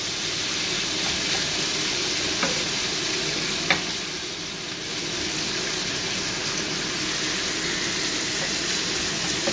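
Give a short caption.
Bacon, onion, tomato and garlic sizzling in oil in a frying pan while a wooden spatula stirs them, with a few sharp knocks of the spatula against the pan.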